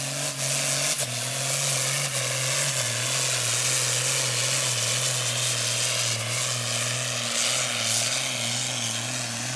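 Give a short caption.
Diesel pulling tractor running at full throttle as it drags a weight-transfer sled down the pulling track.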